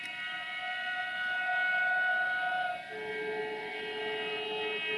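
Multi-tone train air horn sounded in long sustained blasts; about three seconds in the chord drops to lower notes, with a very short break near the end.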